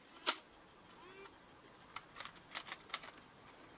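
Mini DV cassette being loaded into the open tape compartment of a JVC GR-D740EK camcorder: one sharp click about half a second in, then a string of small plastic-and-metal clicks and taps as the cassette is pushed into its holder.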